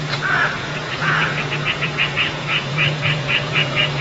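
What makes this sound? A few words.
animal call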